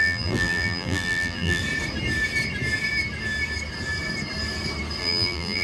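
BNSF freight train rolling past, its steel wheels squealing against the rails in several high, wavering tones over a low rumble.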